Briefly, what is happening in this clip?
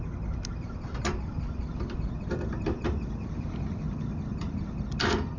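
Scattered metallic clicks and taps of sheet-metal screws and panels being handled while a screw is worked toward its hole in a furnace heat exchanger.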